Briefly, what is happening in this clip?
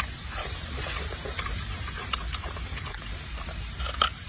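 A macaque biting and chewing raw cucumber: scattered crisp crunches.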